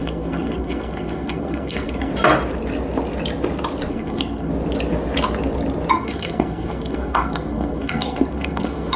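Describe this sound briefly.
Spoons and chopsticks clinking now and then against bowls and dishes, with eating sounds between: chewing and the sipping of hot soup.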